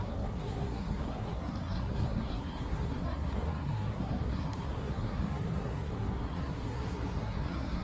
St James's Park. London - St James's Park Early Morning
This was recorded at about 07:20. It includes the sounds of nature, an emergency service vehicle travelling towards Trafalgar Square along The Mall, a rather impressive motor bike and various joggers and walkers.
London, UK, 15 June, 07:20